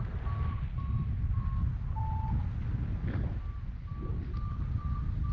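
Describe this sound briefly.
Paragliding variometer giving a steady run of short, high beeps, the sign of the glider climbing in lift, over steady wind noise on the microphone.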